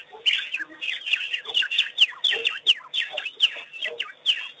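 African wild dogs twittering: a rapid, overlapping run of high-pitched chirping calls, each a short falling chirp, several a second.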